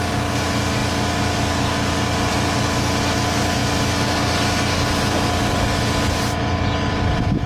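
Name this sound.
spray gun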